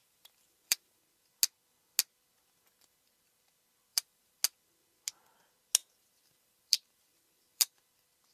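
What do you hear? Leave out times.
Serge Panchenko Slip 7 titanium slipjoint pocket knife opened and closed over and over, its backspring snapping the blade into the open and closed positions.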